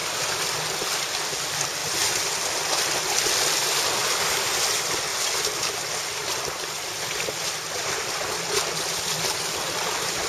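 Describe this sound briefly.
Wind buffeting the microphone over rushing, splashing water from boats running through rough open water. A faint engine hum wavers in pitch underneath.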